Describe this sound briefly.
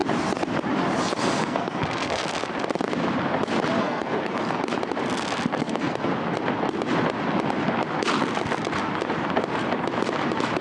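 Many fireworks going off at once: a dense, continuous crackle of bangs and pops.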